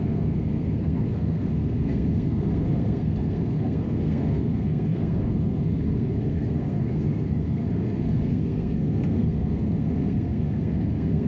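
Airbus A320 cabin noise during the climb after takeoff: the steady low roar of the jet engines and rushing air, heard inside the cabin.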